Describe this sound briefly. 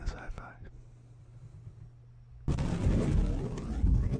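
A sheet of printer paper handled right against a microphone.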